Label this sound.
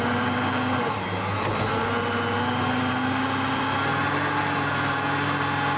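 line spooler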